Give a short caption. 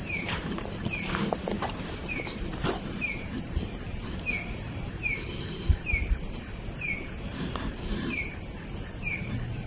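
Night insect chorus.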